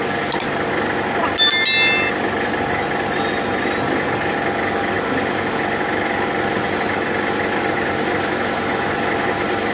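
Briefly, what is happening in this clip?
A steady machine hum with several steady tones.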